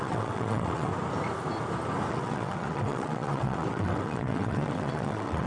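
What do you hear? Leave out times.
Suzuki V-Strom 250 motorcycle riding at road speed: its parallel-twin engine running under uneven wind buffeting on the helmet microphone.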